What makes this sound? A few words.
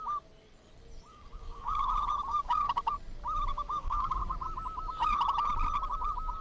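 dove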